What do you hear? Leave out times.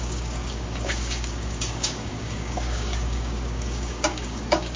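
Food cooking in a pan, with scattered light pops and crackles over a steady low hum.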